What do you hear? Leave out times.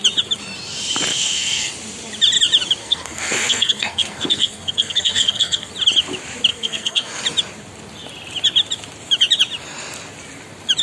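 A flock of small birds chirping and peeping: many short, high calls overlapping in bursts.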